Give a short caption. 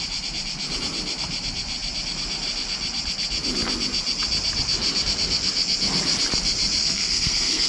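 Cicadas singing in chorus: a steady, high, rapidly pulsing buzz that grows slowly louder.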